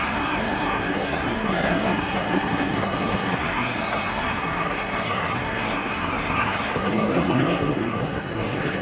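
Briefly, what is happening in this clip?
Steel-mill noise on an old film soundtrack.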